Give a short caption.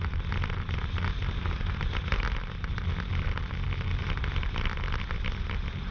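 Motorcycle engine running steadily at riding speed, heard from on the bike, with wind rushing over the camera's microphone.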